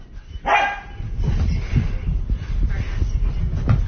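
Low, dull thumps and rumbling of movement as a husky runs about and the phone is swung along, with a brief voice-like sound about a second in.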